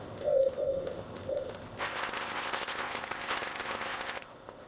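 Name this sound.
rain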